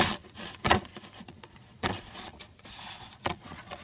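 Stiff board-book page being turned: a short rustling swish, then a few light taps and knocks as the cardboard pages are handled.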